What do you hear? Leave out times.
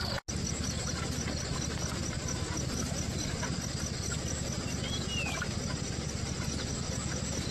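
A bamboo boat being rowed on a lake: water trickling around the oars over a low steady hum.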